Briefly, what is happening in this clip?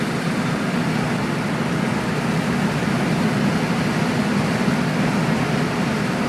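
Inside the cabin of a 1966 Ford Mustang: its 200 cubic-inch inline-six engine running steadily at road speed, with road and wind noise.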